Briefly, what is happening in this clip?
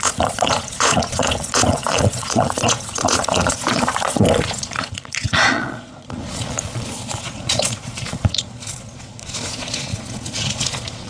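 Close-miked gulping and swallowing of a drink from a glass mug. After a quieter pause.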